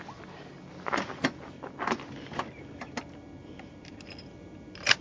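Scattered light clicks, knocks and rattles of gear being handled on a shooting bench, several in the first three seconds and the sharpest about five seconds in.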